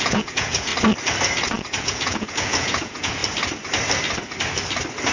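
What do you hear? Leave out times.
Automatic surgical-mask packing machine running, with fast, steady mechanical clicking.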